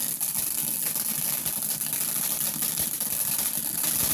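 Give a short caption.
500-gram ground fountain (shower) firework spraying sparks.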